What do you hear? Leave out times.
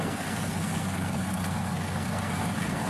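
Kubota DC-70 combine harvester's diesel engine running steadily as it cuts and threshes rice, a low even hum with machinery noise over it.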